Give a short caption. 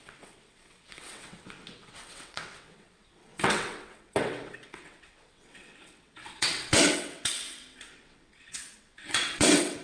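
Manual hand staple gun firing staples through upholstery fabric into a wooden chair seat board.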